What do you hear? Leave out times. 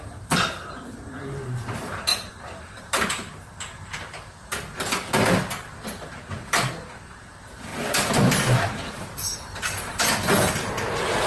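Hand tools clinking and knocking during work on the underside of a Jeep: a dozen or so sharp, separate clicks and clanks at uneven intervals.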